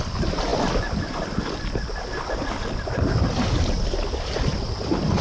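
Water splashing and sloshing as a traíra (wolf fish) held in a lip gripper thrashes at the surface of shallow, weedy water, with a sharp click about three seconds in. Wind rumbles on the microphone.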